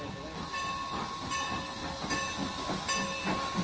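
Steam locomotive Norfolk and Western No. 475, a 4-8-0, ringing its bell with an even stroke about every 0.8 s while it moves slowly into the station. Steam hiss and a low rumble from the engine run underneath.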